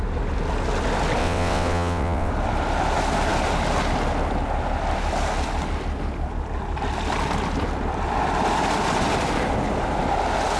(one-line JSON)
{"title": "Quevillon, France - Boats", "date": "2016-09-18 12:50:00", "description": "Three industrial boats are passing by on the Seine river, the Bangkok, the Jasmine C and the Orca. All these boats are going to Rouen industrial harbor.", "latitude": "49.42", "longitude": "0.94", "altitude": "2", "timezone": "Europe/Paris"}